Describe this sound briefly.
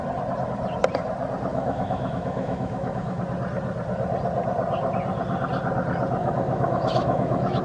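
Diesel locomotive engine running with a rapid low throb, getting steadily louder as the train approaches.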